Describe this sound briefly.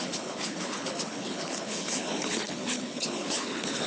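Pencil drawing on paper and a steel ruler being handled.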